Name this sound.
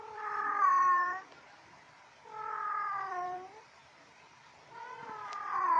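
cat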